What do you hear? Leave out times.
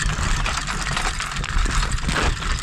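A child's small bicycle being pushed over stony dirt ground, clicking and rattling in a quick, irregular run of ticks.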